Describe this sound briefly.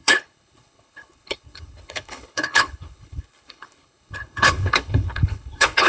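Metal clinks and knocks from hand work refitting a starter motor in a car's engine bay.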